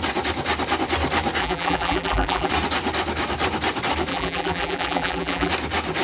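A half head of cabbage rasping back and forth on a stainless-steel hand grater in fast, even strokes, several a second.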